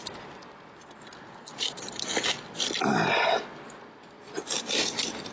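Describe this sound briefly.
Knife blade cutting through a granulated two-ply modified bitumen torch-down roof membrane: scratchy scraping and crunching of the blade through the mineral surface.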